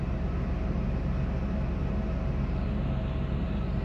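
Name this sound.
ship engine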